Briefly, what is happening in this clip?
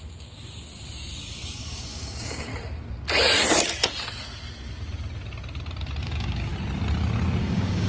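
Brushless Traxxas TRX-4 RC truck driving over pavement and rough concrete: a rumble of tyres and drivetrain that grows louder as it approaches.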